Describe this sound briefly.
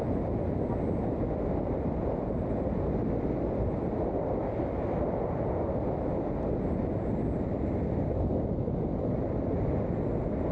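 Motorcycle riding at road speed: a steady rush of wind and road noise on the action camera's microphone, with no pauses or changes.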